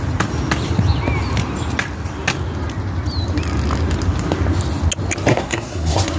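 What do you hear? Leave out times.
Goats grazing close up: irregular clicks and snaps of grass being torn and chewed, with a few short chirps and a steady low rumble behind.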